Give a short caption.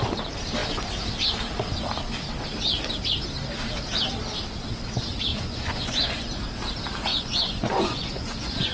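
Farmyard background of small birds chirping and a hen clucking now and then, with soft taps, rustles and scrapes of hands working bread dough and a wooden peel being slid into a mud bread oven.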